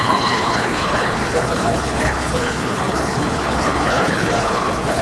Clara Barton rooftop DC
Rooftop party and helicopter flyover in Penn Quarter, downtown DC.
DC, USA, 19 September